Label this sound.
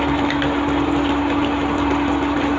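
frying oil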